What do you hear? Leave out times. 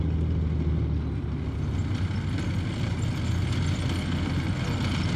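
Diesel engine of a BMP-1 tracked infantry fighting vehicle running under way with a steady deep drone.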